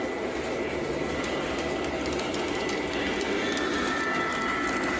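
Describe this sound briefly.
Lionel O-gauge model trains running on three-rail tin-plate track.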